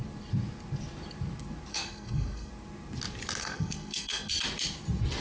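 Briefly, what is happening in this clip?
Metal parts of a Columbia drywall angle head clicking and clinking as it is handled and reassembled by hand. A few light clicks early on.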